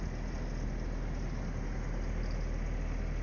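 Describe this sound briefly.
Thermo King SLXe 300 Whisper trailer refrigeration unit running steadily, a low even hum at a constant level.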